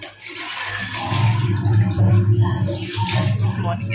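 Kitchen tap running into the sink while utensils are washed by hand, over a steady low hum. The water drops off briefly near the start and comes back, and a sharp clunk of a utensil sounds about two seconds in.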